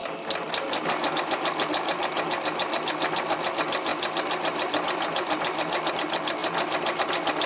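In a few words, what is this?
sewing machine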